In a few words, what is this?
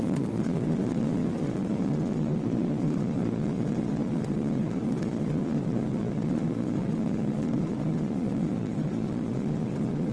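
jet engine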